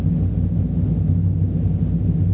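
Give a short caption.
A 2010 Chevrolet Camaro's engine idling steadily with the car standing still, heard from inside the cabin.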